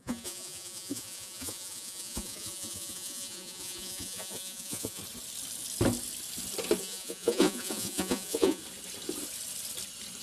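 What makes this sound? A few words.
sink tap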